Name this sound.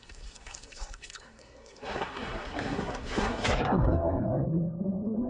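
water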